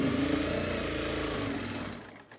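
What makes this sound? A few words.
sewing machine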